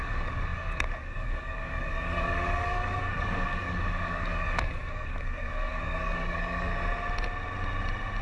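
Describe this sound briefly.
BMW K1300S's inline-four engine running steadily under way, heard from on the bike.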